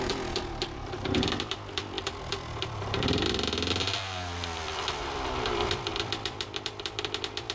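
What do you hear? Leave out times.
Yamaha YZ125 two-stroke single-cylinder dirt bike engine running on a stand, idling with rapid firing pulses between throttle blips.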